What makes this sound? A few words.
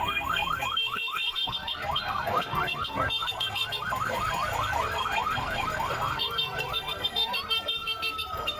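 siren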